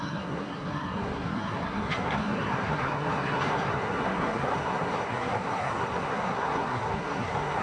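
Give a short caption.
Road traffic on a multi-lane avenue, with cars and a Q-Line streetcar passing close by as a steady rush of tyres and motors.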